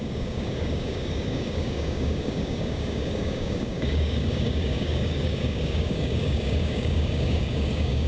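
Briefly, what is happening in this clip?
River water rushing over a low stone weir and through rapids.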